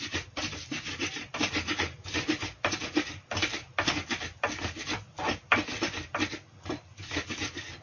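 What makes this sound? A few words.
mortar and pestle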